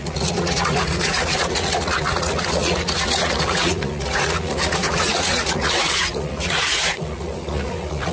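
Muddy floodwater splashing and sloshing as a hand tool scrapes and pokes at debris in a street drain's rusty metal grate, a run of sharp scrapes and clicks with two louder bursts near the end.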